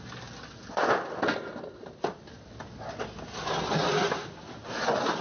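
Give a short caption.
Irregular bursts of crunching and cracking, with a few sharp knocks in between, like wood or debris being broken and pulled apart.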